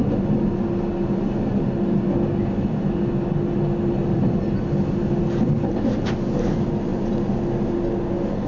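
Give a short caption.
Glacier Express electric train running on metre-gauge track, a steady rumble with a constant low hum and a few sharp clicks from the wheels.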